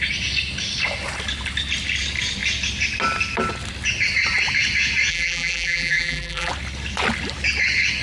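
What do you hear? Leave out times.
Birds and insects chirping.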